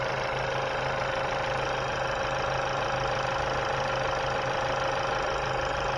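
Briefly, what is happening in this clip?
A Chevrolet Malibu's 1.5-litre turbocharged four-cylinder engine idling steadily on its first run after a vacuum pump replacement.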